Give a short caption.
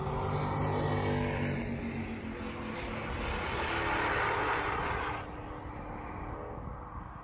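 A race car passing at speed on the straight.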